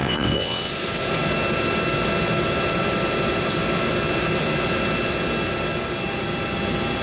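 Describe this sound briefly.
Haas ST-15Y CNC lathe running with a steady machine hum and several held tones.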